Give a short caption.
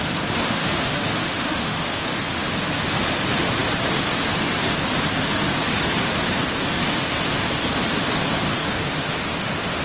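Whitewater of Brooks Falls rushing loudly and steadily as the river pours over the falls and churns below.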